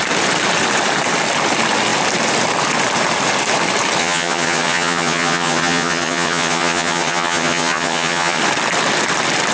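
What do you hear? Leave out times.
Steady downpour of rain: an even, constant hiss with scattered nearby drops ticking.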